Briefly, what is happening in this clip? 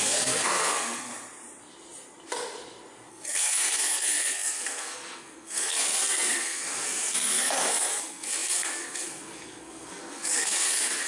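Blade Nano CP X micro RC helicopter's electric motors and rotors whining.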